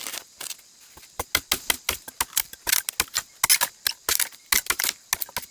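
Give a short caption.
Machete blade chopping and shaving into a green bamboo stalk.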